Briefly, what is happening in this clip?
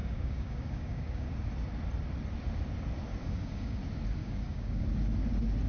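Steady low rumble of city traffic.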